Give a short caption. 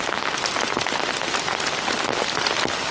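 Rain falling on the dead leaf litter and bare branches of a forest.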